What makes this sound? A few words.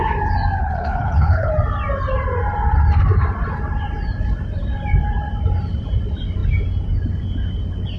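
siren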